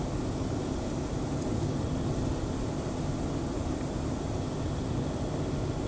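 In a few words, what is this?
car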